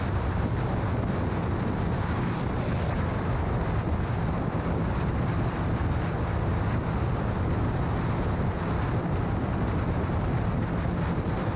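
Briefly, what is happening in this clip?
Motorcycle riding at road speed: a steady rush of wind over the microphone, with the BMW K1300S's inline-four engine humming underneath.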